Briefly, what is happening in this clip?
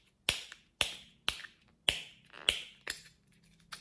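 Scratchy scraping of pressed powder makeup being dug out of a compact and an eyeshadow palette, in short clusters of strokes with quiet gaps between.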